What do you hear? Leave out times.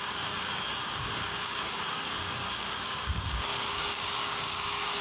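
Biax electric power scraper running steadily with a constant buzz, its blade scraping the cast-iron way of a boring mill saddle, with small irregular knocks from the strokes. The ways are being step scraped to take metal off one end and bring the surface into plane.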